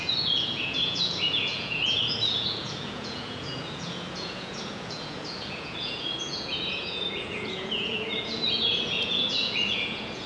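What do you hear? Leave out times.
Small woodland songbirds chirping and singing: many quick, high notes in irregular phrases.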